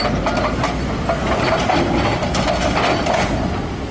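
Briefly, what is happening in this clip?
Heavy diesel earthmoving machinery at work: a steady low engine rumble under continual metallic clanking and clattering.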